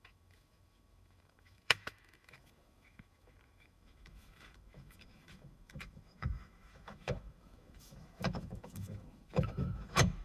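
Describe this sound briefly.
Small plastic wiring connectors and harness clips clicking and rattling as they are handled and plugged in at the steering column hub.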